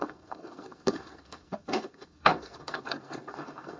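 Handling noise as a wooden batten is set into a plywood routing jig and a bar clamp is slid and tightened on it: a handful of scattered light knocks and clicks of wood and metal, the loudest about two and a half seconds in.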